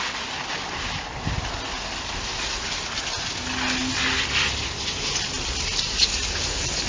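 Garden hose spray nozzle spraying water onto concrete paving and shrubs: a steady hiss of spray with a few brief louder spurts.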